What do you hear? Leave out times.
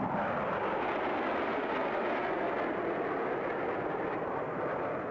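Jet noise from a flyover of Lockheed F-117 Nighthawks, their General Electric F404 turbofan engines.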